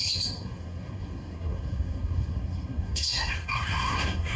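A short, sharp high-pitched burst just after the start, then a rooster crowing once, a long call of about a second and a half near the end.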